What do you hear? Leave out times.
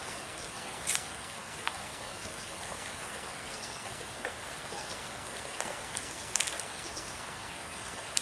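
Riverside ambience: a steady hiss of flowing water, with a faint, steady high-pitched whine and a few short sharp clicks.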